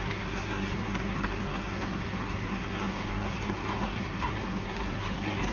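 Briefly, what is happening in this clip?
Rohnson 20-bar espresso machine pulling a shot: its pump hums steadily and faintly while espresso trickles and drips into a glass cup.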